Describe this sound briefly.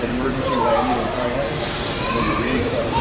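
Voices away from the microphone, from people in the audience of a large hall.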